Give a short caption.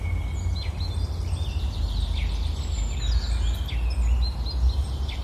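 Small birds chirping and twittering in short, high calls over a steady low rumble of background noise.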